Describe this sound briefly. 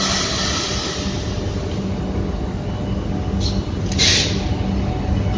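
High Capacity Metro Train, an electric suburban train, moving slowly: a steady low rumble and hum.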